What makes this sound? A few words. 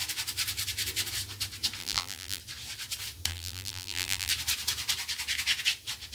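shaving lather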